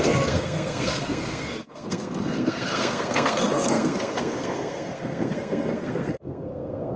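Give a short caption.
All-electric off-road race car with twin 9-inch DC motors driving hard on dirt: motor whine rising and falling in pitch over tyre and gravel noise.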